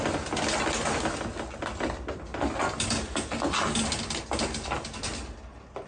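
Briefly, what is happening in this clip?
Fennec foxes chattering and cooing over raw duck, squabbling over the food. Irregular clicks and knocks run throughout, with a few louder peaks.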